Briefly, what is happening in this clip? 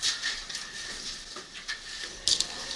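Scattered light clicks and knocks from paintball players handling their markers and gear in a bare room.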